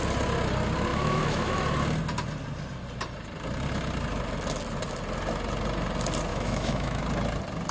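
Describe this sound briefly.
Mahindra 575 DI tractor's four-cylinder diesel engine running hard as it pulls a fully loaded soil trolley.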